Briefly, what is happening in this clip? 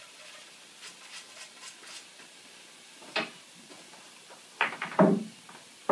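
A few sharp knocks and clacks of pool balls being handled at the table.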